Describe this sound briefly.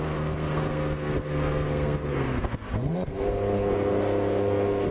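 Exhaust note of a BMW E90 328i's straight-six through a custom sport exhaust, heard right at the tailpipes while driving.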